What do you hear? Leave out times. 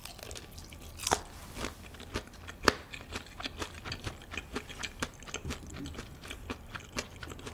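Close-miked crisp crunching and chewing as pieces of Kyochon Honey Combo glazed fried chicken are bitten into and eaten, with many sharp crackles from the crust.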